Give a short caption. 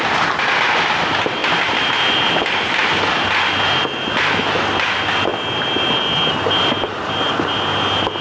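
New Year fireworks and firecrackers going off in many places at once: a dense, continuous crackle of bangs and pops.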